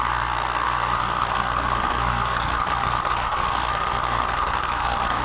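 Small homemade Tesla coil running, a loud steady buzzing hiss.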